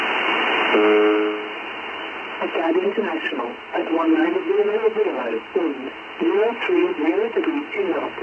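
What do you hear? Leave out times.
Shortwave reception on a Malahit DSP2 SDR receiver with noise reduction off. First comes the Russian military 'Buzzer' (UVB-76) on 4625 kHz.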